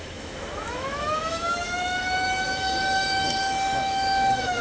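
Motor-driven siren winding up to a steady wail about a second in, holding its pitch, then starting to wind down near the end.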